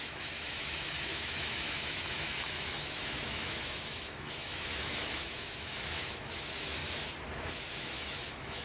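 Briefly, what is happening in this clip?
Compressed-air paint spray gun hissing steadily as motorcycle fairing parts are sprayed, the hiss broken by many short gaps.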